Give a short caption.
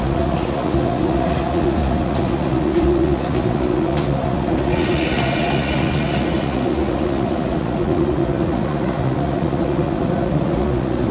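JR East 485-series electric train's underfloor equipment humming steadily with several fixed tones.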